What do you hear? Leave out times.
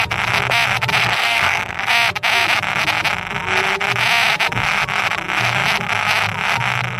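Television commercial soundtrack re-recorded off a TV's speaker, harsh and choppy throughout, with voices in it.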